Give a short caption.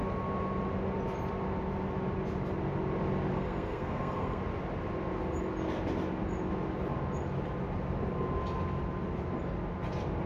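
Tobu 10030 series electric train running steadily between stations, heard from inside the car: continuous rumble of wheels on rail with a motor and gear hum whose tones drift slowly in pitch.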